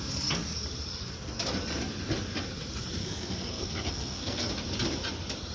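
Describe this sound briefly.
Excavator diesel engine running steadily at a constant speed.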